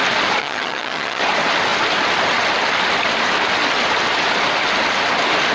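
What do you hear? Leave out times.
Small creek flowing and splashing down over rocks: a steady, even rush of water.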